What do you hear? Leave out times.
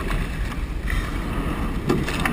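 Racing eight being rowed: water running along the hull.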